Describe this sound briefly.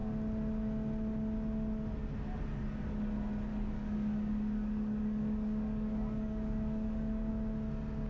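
Rally car's engine heard from inside the cabin, running hard at high speed with a steady, even note, easing off briefly a few times before pulling again.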